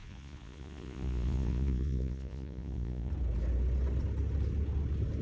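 Ride in an open-top 4x4 filmed from on board: the vehicle's engine and wind buffeting the microphone make a heavy low rumble that grows sharply louder about a second in and stays loud.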